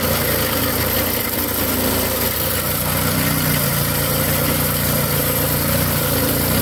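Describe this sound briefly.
Small petrol-engine abrasive rail cutter running at speed, its cut-off disc grinding through a steel rail with a steady engine drone and a harsh hiss of metal being cut.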